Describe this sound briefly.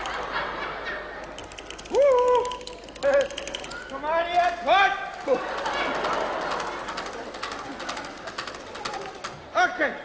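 A person's wordless, high-pitched vocal cries: several short calls that rise and fall in pitch, with a rushing noise between them.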